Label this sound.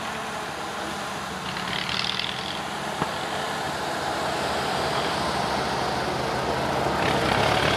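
truck engine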